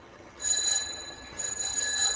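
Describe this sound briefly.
Bright metallic ringing in bursts.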